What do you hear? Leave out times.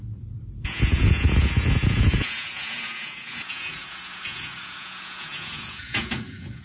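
Angle grinder grinding steel in several runs with short pauses between them.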